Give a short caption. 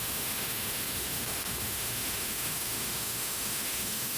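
Noodles and vegetables sizzling steadily in a non-stick pan on a high flame while being tossed and stirred with a utensil, with a few light scrapes against the pan.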